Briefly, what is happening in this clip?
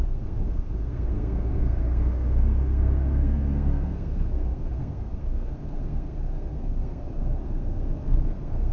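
A motor vehicle's engine and road rumble heard from inside the cab while driving.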